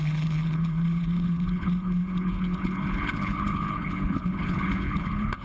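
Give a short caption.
Citroën Saxo VTS N2 rally car's 1.6-litre 16-valve four-cylinder engine, heard from inside the cockpit at stage pace over steady road noise.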